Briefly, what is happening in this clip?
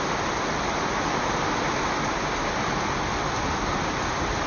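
Steady rain of a thunderstorm.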